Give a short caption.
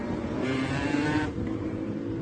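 Motorcycle engine revving hard and held high through a wheelie.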